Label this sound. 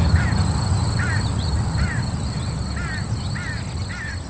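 bird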